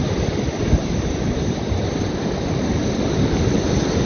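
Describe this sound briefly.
Large ocean surf breaking and washing on the shore, a continuous rushing noise with wind buffeting the microphone.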